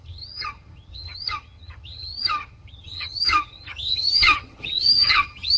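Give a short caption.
Eastern imperial eagle calling.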